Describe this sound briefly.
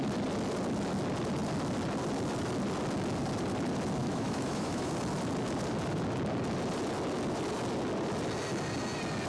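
Fireworks display at its finale: a dense, unbroken barrage of bursts that run together into one loud, continuous rumble with no gaps between bangs.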